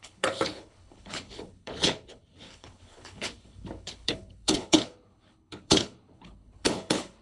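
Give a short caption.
A hand file rasping in strokes across the steel teeth of a crosscut saw blade.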